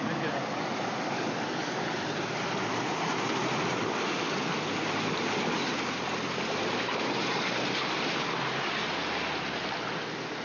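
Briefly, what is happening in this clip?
River water rushing and splashing around a Toyota 4Runner as it fords the crossing.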